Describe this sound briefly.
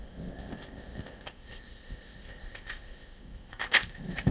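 Trading-card pack wrapper being torn open and crinkled in a few short rips.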